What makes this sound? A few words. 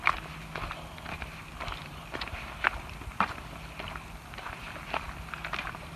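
footsteps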